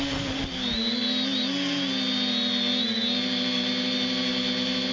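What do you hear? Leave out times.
Quadcopter's electric motors and propellers buzzing loudly, heard from the camera carried on the craft. The pitch shifts with the throttle.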